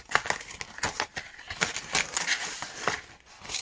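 Clear plastic packaging crinkling and rustling in quick, irregular crackles as it is handled and opened to take out thin metal cutting dies.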